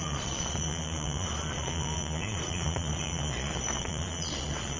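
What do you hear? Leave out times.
Outdoor ambience in wooded parkland: a steady high insect drone over a constant low rumble, with a few faint ticks.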